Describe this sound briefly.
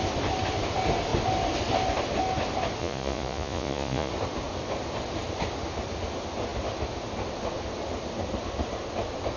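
An electric train passes.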